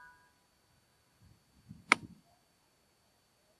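A single crisp click of a wedge striking a golf ball on a pitch shot, about two seconds in, with a faint brush of the club through the grass around it. The ball is a Nitro Elite Pulsar Tour, which the golfer finds firm-feeling, like a cheaper ionomer-covered ball.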